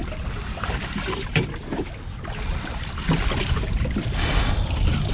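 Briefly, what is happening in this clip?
Wind and water noise aboard a boat at sea.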